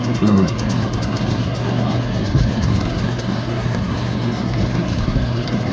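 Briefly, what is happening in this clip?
Diesel locomotives idling: a steady low engine hum that does not change, with a couple of short knocks.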